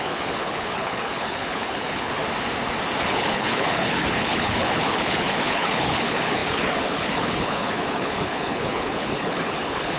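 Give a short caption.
Steady wash of sea waves on the shore, with wind noise on the microphone.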